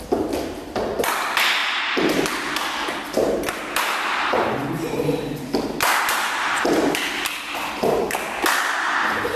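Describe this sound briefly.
Body percussion: claps, body slaps and foot stomps on a wooden floor in a quick, uneven rhythm of sharp taps and thuds.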